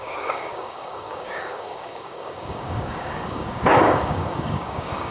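A single shotgun shot about three and a half seconds in, with an echoing tail that dies away over a second or so.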